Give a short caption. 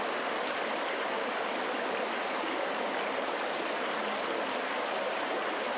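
A creek running steadily.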